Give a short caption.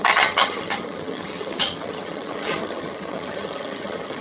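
Bosch Logixx WAS32461GB front-loading washing machine in its main wash, the drum turning a small load (a dressing gown) through the water.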